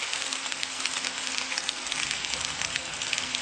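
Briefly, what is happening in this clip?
KATO N-gauge E235-1000 series model train running on the layout track: a dense rattle of small wheels clicking over the rail joints, with a faint motor whine.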